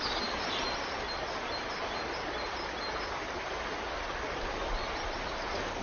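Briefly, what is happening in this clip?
Ocean surf ambience.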